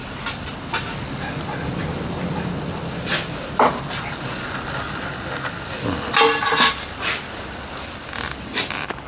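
G-scale garden railway train running along outdoor track: a low hum with scattered light metallic clicks and clinks, the loudest a short ringing clink about six seconds in.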